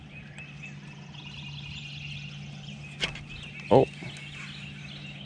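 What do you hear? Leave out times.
Small birds chirping steadily in the background over a low steady hum.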